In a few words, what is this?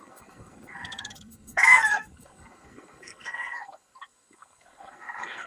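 animal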